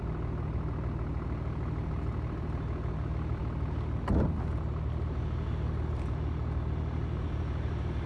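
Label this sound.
vehicle engine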